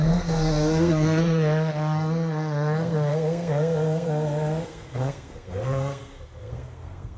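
Enduro dirt-bike engine starts under half a second in and is held at high revs for about four and a half seconds, its pitch wavering slightly. The revs then fall away, two short throttle blips follow, and it settles to a lower, steady running note.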